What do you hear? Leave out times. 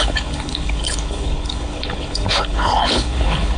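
Close-miked eating: a person chewing and sucking on braised meat, picked up by a lapel microphone. Several short, loud, breathy bursts come through.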